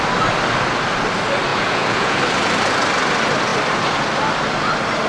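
Steady rushing noise of wind and road traffic.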